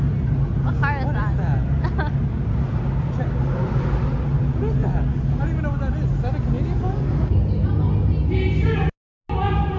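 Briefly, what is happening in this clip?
Performance car engines rumbling loudly as modified cars drive out one after another through a concrete parking garage, which adds echo. Onlookers' voices come and go over the engine noise.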